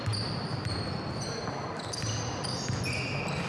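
Basketball play on an indoor court: a ball bouncing on the floor several times, with short high squeaks of sneakers, over the steady background noise of the hall.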